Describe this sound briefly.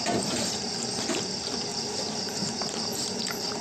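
Eating sounds: a few light clicks of a spoon against a ceramic bowl.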